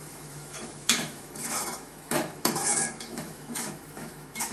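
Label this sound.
ladle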